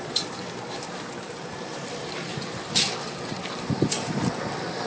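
Wire crab trap clattering on a concrete dock: a short clatter about three seconds in, then a few knocks a second later, over a steady background hum.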